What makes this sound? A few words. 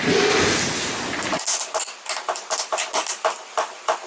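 screwdriver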